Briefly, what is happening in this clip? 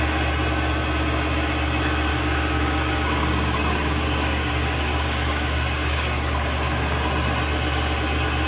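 Vevor MX 400 mini metal lathe starting up.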